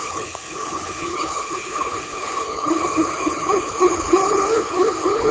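Electric motor and gearbox of an RC scale crawler whining under load as it climbs a dirt slope, the pitch wavering with the throttle and growing louder in the second half.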